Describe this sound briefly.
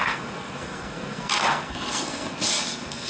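Plastic electric mosquito-bat casings and parts being handled on a workbench: a few sharp knocks and clicks.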